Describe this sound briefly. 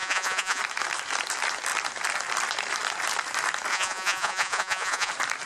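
Crowd applauding: many hands clapping in a dense, steady patter, with some clapping close by.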